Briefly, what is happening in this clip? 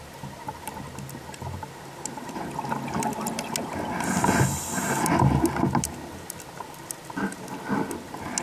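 Scuba diver breathing through a regulator underwater.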